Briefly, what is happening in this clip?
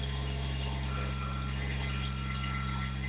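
Tractor engine running steadily at a constant speed.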